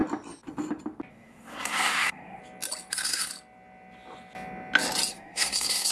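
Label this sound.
metal file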